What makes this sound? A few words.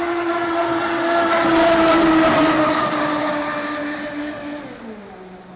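RC boat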